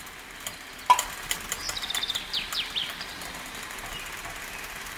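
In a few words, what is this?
bird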